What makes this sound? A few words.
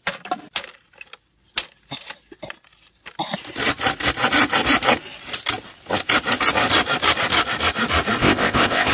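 hand saw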